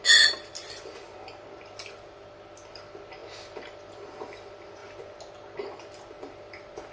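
A person eating a spoonful of curry sauce: one short noisy sound about half a second in as the spoon goes into the mouth, then faint wet mouth clicks and lip smacks while chewing and tasting.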